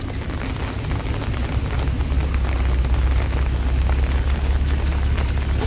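Heavy rain falling on wet paving and puddles: a dense, even hiss with many fine drop ticks. A low rumble swells in the middle and fades near the end.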